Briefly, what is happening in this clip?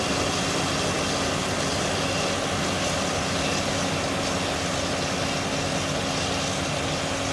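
Massey Ferguson Cerea combine harvester running steadily under load while harvesting barley: an engine hum with its machinery and a broad hiss of crop and chaff.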